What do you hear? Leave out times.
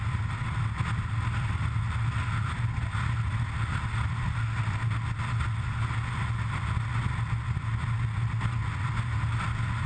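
Steady rumble of wind and road noise from a vehicle driving at speed, picked up by an outside-mounted camera.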